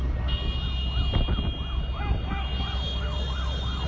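A siren yelping rapidly up and down, about three sweeps a second, over a steady din of street noise. There is one sharp knock about one and a half seconds in.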